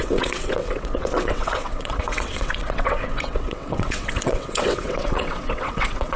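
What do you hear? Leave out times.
Close-miked biting and chewing of red-braised pork belly, a dense, irregular run of short smacks and clicks.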